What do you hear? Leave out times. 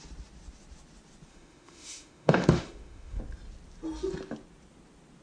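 Gloved fingers rubbing salt onto the skin of a whole raw pompano on a ceramic plate, with soft rubbing and handling noise. Two sharp knocks stand out.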